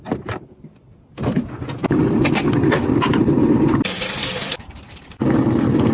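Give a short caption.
Short kitchen sounds cut one after another.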